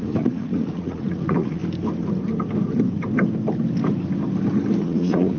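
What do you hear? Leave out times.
Wind and water noise on a bass boat, with a steady low hum and scattered short splashes and knocks as a big bass is pulled in at the side of the boat.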